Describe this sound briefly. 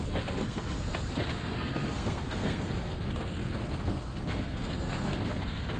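Wind buffeting a GoPro action camera's microphone as a slalom windsurf board planes over the water, with water rushing and slapping under the board. A steady, heavy rumble with no let-up.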